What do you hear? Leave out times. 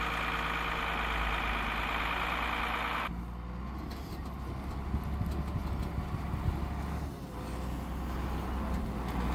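Vehicle engines heard across several edits: a snowmobile running.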